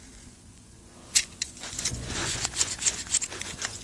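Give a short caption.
Sheets of paper rustling and crinkling as they are handled and shifted.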